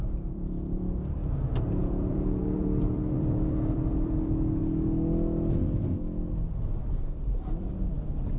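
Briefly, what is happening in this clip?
Ford Focus RS's turbocharged 2.3-litre four-cylinder engine heard from inside the cabin, pulling hard on a track lap. Its note holds fairly steady in pitch, with several short breaks where it drops off and picks up again.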